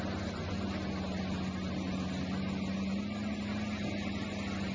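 Diesel engine of a wheel loader running at a steady note while the machine pushes sand with its bucket.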